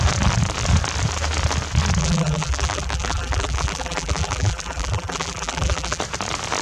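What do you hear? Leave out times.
Rain falling steadily on shallow flood water, a constant hiss of fine drops.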